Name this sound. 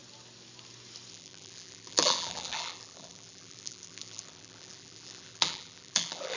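stirring spoon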